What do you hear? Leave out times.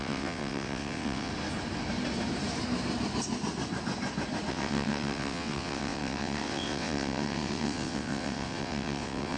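Freight cars of a BNSF manifest train rolling past, their steel wheels on the rail making a steady, loud noise.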